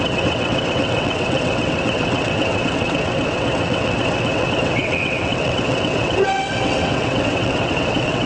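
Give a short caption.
Two BR Class 20 diesel locomotives working in tandem, their English Electric engines running with a loud, steady high turbocharger whistle over the engine and wheel noise.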